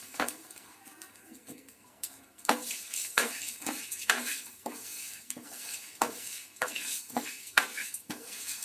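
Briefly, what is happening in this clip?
A spoon stirring and scraping in a pan as chana dal, coriander seeds, dried red chillies and coconut are dry-roasted, in quick, irregular clicks and scrapes.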